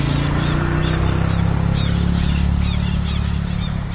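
A low, steady engine drone, loudest about half a second in and slowly fading, with small birds chirping over it.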